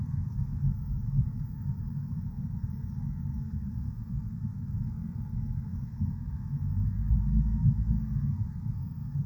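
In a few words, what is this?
truck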